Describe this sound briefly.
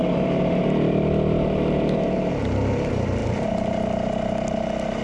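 Yamaha 450 dirt bike's single-cylinder four-stroke engine running under way.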